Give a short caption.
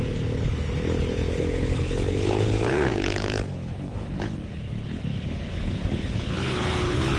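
Small street motorcycle engine running and revving as it is ridden off, its pitch rising and falling with the throttle. People laugh and talk around it.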